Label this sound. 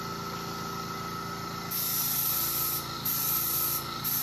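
airbrush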